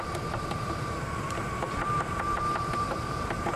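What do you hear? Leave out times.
Chevrolet Express van engine idling steadily, with a steady high whine over the running engine and scattered light ticks.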